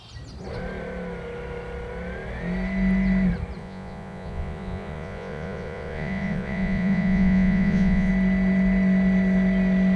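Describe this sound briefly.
RC model container ship's drive motor whining through the hull, its pitch and loudness rising and falling with the throttle.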